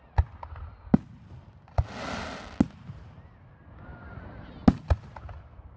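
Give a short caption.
Aerial fireworks shells bursting.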